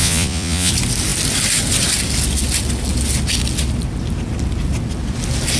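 Small dog rubbing and rooting its face into grass and dry leaves: irregular rustling and crackling of the leaves against its head, loudest in a cluster a little before the middle.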